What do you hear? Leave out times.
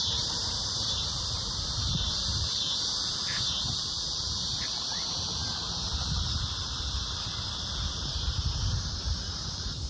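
A dense chorus of cicadas buzzing high and shrill in steady, repeating pulses, with a low rumble underneath.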